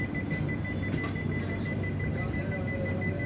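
Warning tone of a Tejas Rajdhani coach's automatic sliding door: a high, steady beep sounding as the door starts to slide shut, over the low hum of the stationary train.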